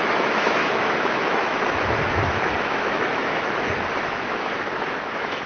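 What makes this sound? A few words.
applause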